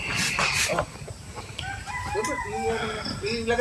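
A rooster crowing, fairly faint, in the second half.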